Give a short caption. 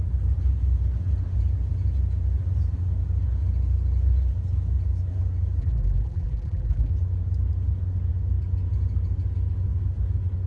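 VIA Rail Budd RDC (Rail Diesel Car) running along the track.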